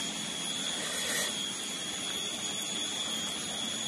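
Steady, even hiss with a faint high-pitched whine held on one note, and no distinct events.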